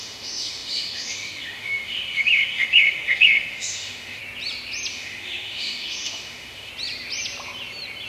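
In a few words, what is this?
bird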